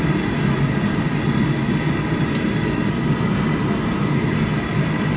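Gas forge burner running steadily: a constant rushing noise with a low rumble beneath it.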